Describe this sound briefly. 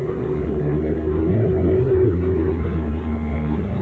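Interior of a moving New Flyer transit bus: the engine and drivetrain drone steadily under road noise, the pitch shifting as the bus changes speed.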